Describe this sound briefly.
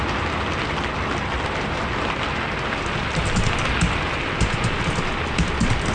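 Steady rainfall with computer keyboard typing.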